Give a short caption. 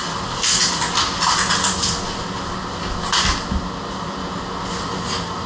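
Plastic packaging and bubble wrap being handled: short spells of crinkling and rustling.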